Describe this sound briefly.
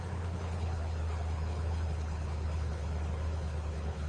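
1957 Chevrolet's carbureted V8 engine idling steadily, heard close up from over the open hood.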